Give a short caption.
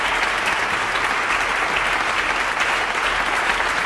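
Audience applauding.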